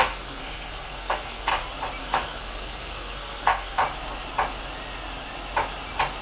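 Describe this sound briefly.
Creality Ender 3 3D printer at work: a steady whir of its motors and fans.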